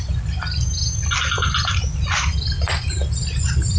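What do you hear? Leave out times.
Small birds chirping repeatedly over a steady low rumble.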